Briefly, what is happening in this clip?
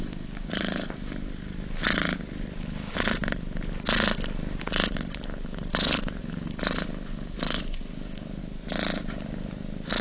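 A domestic cat purring steadily and closely.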